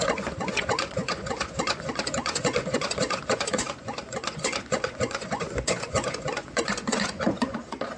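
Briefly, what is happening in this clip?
A utensil stirring a thin batter in a bowl, with quick, irregular clicks and taps of the utensil against the bowl and some soft sloshing.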